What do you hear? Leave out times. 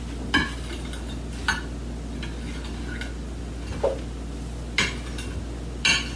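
Kitchen knife chopping broccoli on a cutting board.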